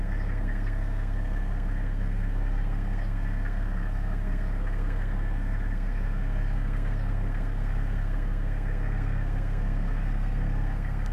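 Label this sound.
engine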